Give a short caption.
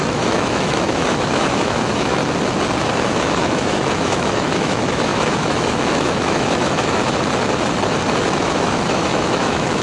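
Steady rushing noise of airflow and engines on an aircraft descending on final approach with its landing gear down.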